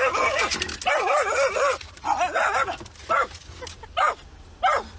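A dog howling and whining in warbling bouts, the pitch wobbling rapidly up and down, then breaking into a few short yelps about three seconds in.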